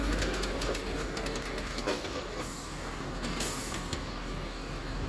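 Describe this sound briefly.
Automated side-loader garbage truck working a cart pickup.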